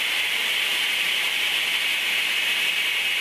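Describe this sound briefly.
Craftsman 10-inch contractor table saw running, driven by its 1.5 hp enclosed motor through a freshly dressed V-belt.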